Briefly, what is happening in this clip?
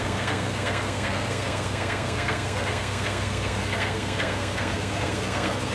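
Paddy-wheat multicrop thresher running.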